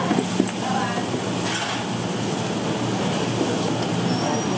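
Busy breakfast-shop ambience: indistinct chatter over a steady low mechanical drone, with a single sharp clatter about half a second in.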